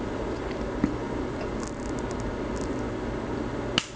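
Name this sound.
crimping tool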